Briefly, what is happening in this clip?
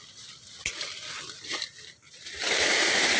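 Durian leaves and twigs rustling as branches are handled during pruning.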